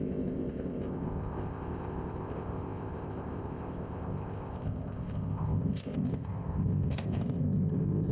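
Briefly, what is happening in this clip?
A fishing boat's engine runs steadily under way, a low hum with water rushing past the hull.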